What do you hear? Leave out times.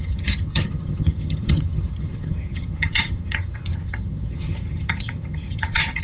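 Scattered small clicks, taps and knocks from a Lionel 671 toy steam-turbine locomotive being handled and fitted back together on a workbench.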